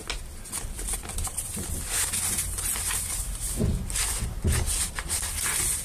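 Paper rustling and crinkling as the thick pages and paper flaps of a handmade junk journal are handled and turned. There are two soft thumps about three and a half and four and a half seconds in, the second the loudest.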